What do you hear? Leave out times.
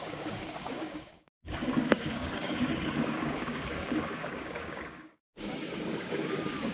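Water running steadily along a narrow concrete irrigation channel, a continuous trickling stream sound.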